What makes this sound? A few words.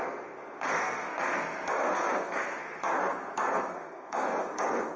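pistol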